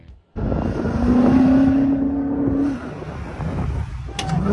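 A large SUV's engine revving hard as it drives over sand dunes: it holds high revs for about two seconds, eases off, then rises again near the end as the SUV leaps off a dune crest.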